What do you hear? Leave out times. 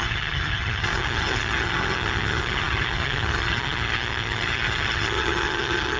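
Dirt bike being ridden, heard from a helmet-mounted camera: the engine runs steadily under a rushing wind noise on the microphone, its pitch shifting a little now and then.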